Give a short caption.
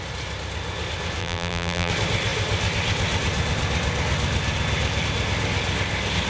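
Canadian National GE C44-9W and C40-8M diesel-electric locomotives passing close by, their engines running under load.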